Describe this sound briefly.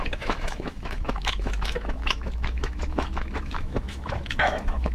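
Close-miked wet chewing of raw scallop sashimi: soft, slippery bites and many quick mouth clicks and smacks.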